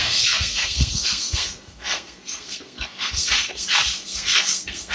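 Chalk scratching on a blackboard as words are written: a run of short, hissy strokes with brief pauses between them.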